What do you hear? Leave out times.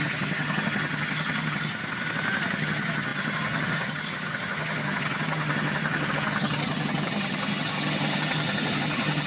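Boeing CH-47 Chinook tandem-rotor helicopter running, its twin turboshaft engines giving a steady high whine over dense rotor noise.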